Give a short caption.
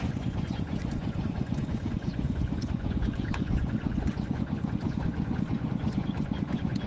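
An engine running steadily at an even idle, with scattered wet slaps and squelches of hands working mud and water.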